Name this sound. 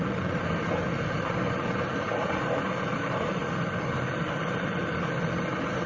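brazing torch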